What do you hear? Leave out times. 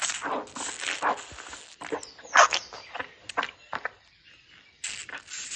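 African elephant calf sucking milk formula from the rubber teat of a calf nurser bottle, in quick irregular sucks and slurps.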